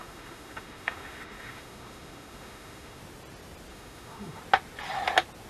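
A few light clicks and taps as paper is set on a sliding paper trimmer, then a sharp click near the end.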